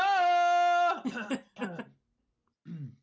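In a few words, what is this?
throat clearing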